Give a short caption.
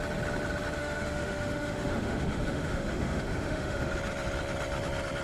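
A motorized bicycle's 80cc two-stroke engine runs steadily at cruising speed, with wind rushing over the microphone.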